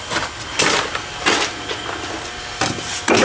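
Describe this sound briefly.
Scattered light knocks and clicks, a few louder than the rest, over a low steady hum.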